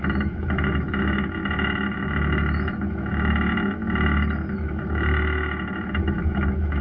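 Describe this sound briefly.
Boat engine idling steadily, a constant multi-toned hum with no change in speed.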